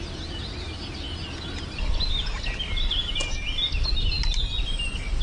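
Small birds chirping and singing in a dawn chorus, starting about one and a half seconds in, over a low rumble, with a couple of sharp clicks about four seconds in.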